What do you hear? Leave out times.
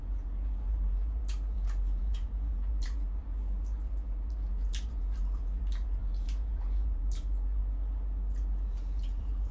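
Close-miked eating sounds: irregular wet smacks and crunchy clicks of chewing crispy fried galunggong (round scad), over a steady low hum.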